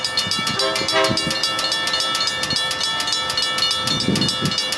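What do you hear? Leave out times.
Safetran railroad-crossing bell ringing steadily with a rapid, even strike, the warning that a train is approaching or occupying the crossing.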